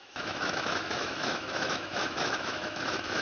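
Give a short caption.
Wind and road noise rushing over a motorcycle-mounted camera's microphone while riding at speed, full of crackling buffeting.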